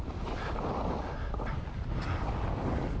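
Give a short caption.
Wind rushing over the microphone of a skier's camera while skis hiss and scrape through snow on a run.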